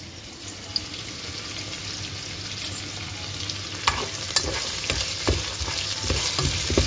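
Sliced onions frying in oil in a pot, with a steady sizzle. From a little over halfway, a spatula stirs them, scraping and knocking against the pot several times a second.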